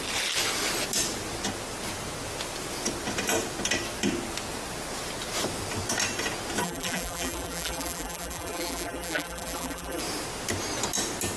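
Irregular light metallic clicks and taps of a small hex key being worked by hand in a sway bar end-link adjuster, about a dozen over the span with uneven gaps.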